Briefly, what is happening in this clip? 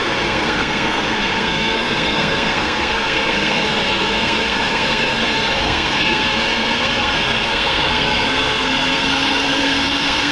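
Airbus BK 117 D-3 helicopter running on the ground with its main rotor turning: a loud, steady whine from its twin turboshaft engines over the rush of the rotor. Some of its tones slowly rise in pitch.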